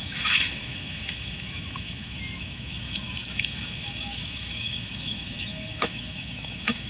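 A soft squelch of a hand in muddy burrow water about half a second in, then near the end two sharp knocks about a second apart as a digging bar strikes the mud.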